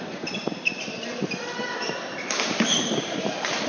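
Badminton rally: rackets hitting the shuttlecock with sharp clicks, players' footsteps, and short high-pitched shoe squeaks on the court floor.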